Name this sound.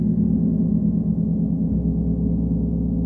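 gong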